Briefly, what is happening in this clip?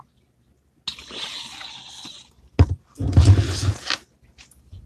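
A person drinking from a plastic bottle.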